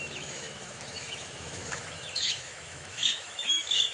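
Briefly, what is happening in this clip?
A group of budgerigars chirping and chattering.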